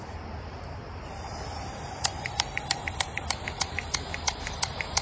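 Propane weed burner being lit: its spark igniter clicks about three times a second, starting a little over one and a half seconds in, over a faint hiss of gas.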